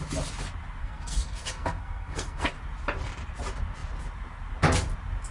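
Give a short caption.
Cardboard card box being opened by gloved hands: the lid slid off and lifted.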